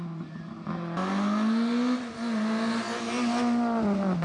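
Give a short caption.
Historic rally cars driven hard on a special stage: engines revving high and dropping back through gear changes. The sound comes in several short passages that cut abruptly from one car to the next.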